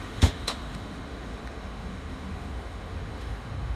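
Low, steady outdoor street rumble of road traffic, with two sharp clicks about a quarter of a second apart shortly after the start.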